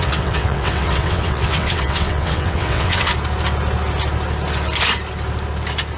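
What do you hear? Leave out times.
Tractor engine running steadily while a tractor-mounted sensor-arm disc hoe cuts through the soil, with irregular sharp metallic clicks and clatters from the implement.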